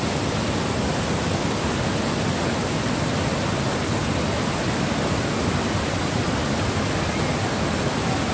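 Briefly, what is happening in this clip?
Water rushing steadily over the rocks of a waterfall and its rocky cascades, a constant even roar of whitewater.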